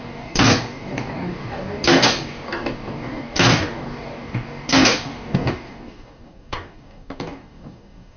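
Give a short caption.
Pneumatic brad nailer firing brads into a wooden cabinet face frame.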